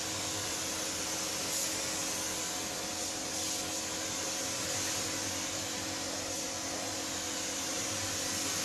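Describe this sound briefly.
Compressed-air paint spray gun spraying paint, a steady high hiss.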